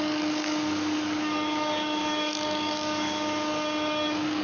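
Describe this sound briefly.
Homemade plywood spindle sander running with a steady motor hum. Stretches of hissing scraping come and go as the hands press against the spinning sanding drum.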